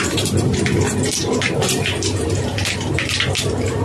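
Hot oil sizzling in a kadhai with mustard seeds, curry leaves and freshly added turmeric, the tempering stage of sambar. A steady hiss with irregular sharp crackles and pops, several a second.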